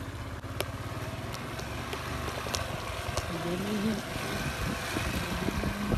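Motorbike or scooter engine running with rushing wind noise while riding over a rough dirt road, with scattered knocks from the bumps. From about halfway through, a faint wavering pitched sound rises and falls over the rumble.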